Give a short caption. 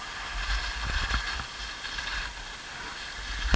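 Skis sliding and scraping over packed snow, a soft steady hiss heard through an action camera.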